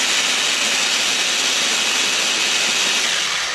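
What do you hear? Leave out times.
Electric blender running at full speed, puréeing cooked cauliflower with spices into a smooth mash. It runs steadily and loudly.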